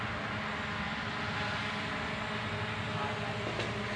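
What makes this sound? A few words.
background noise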